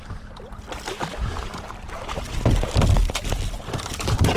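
A king mackerel swung aboard a small boat, hitting and flopping on the deck in a quick series of sharp thumps over the last two seconds, after a stretch of water splash and boat noise.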